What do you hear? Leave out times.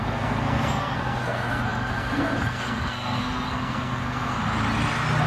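Armored Caterpillar D9 bulldozer's diesel engine running loud and steady under load as the machine pushes a tank bridge along on its tracks.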